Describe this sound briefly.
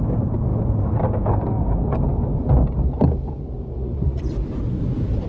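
Rushing river water, muffled, with scattered knocks and splashes.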